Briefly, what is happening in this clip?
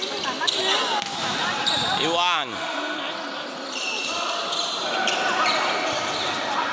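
Indoor volleyball match in an echoing sports hall: spectators and players shouting and talking, with thuds of the ball being struck.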